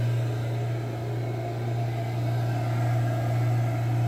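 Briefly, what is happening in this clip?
Carpet extractor's vacuum motor running loud and steady with a strong low hum, sucking through the floor wand on the carpet.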